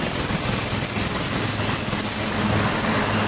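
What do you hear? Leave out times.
HAL Light Combat Helicopter running on the ground with its rotors turning: a loud, steady mix of rotor noise and a high turbine whine from its twin Shakti turboshaft engines.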